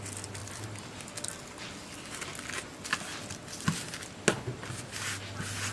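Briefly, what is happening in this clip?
Hands rubbing, pressing and wiping a tape-edged strip of flat lithium-polymer pouch cells on a wooden workbench: irregular rustling, crinkling and scraping with scattered sharp taps.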